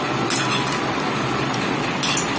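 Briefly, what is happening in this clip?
Spoons and forks clinking against plates and bowls during a meal.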